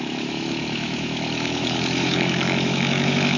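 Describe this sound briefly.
Cessna 152's four-cylinder Lycoming engine and propeller running at low taxi power as the plane taxis.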